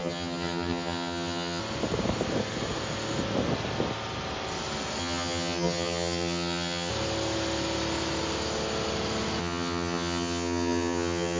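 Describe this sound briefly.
Engine and hydraulic pump of a Hammar container side-loader running steadily, a droning hum with a few held pitches while the crane arms work the container.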